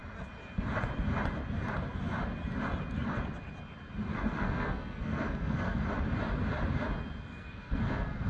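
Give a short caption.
Jet engine of a jet-powered drag racing vehicle running at full power during its smoke-and-fire show, a loud continuous noise with repeated surges and dips and stretches of rhythmic pulsing as the afterburner is pumped.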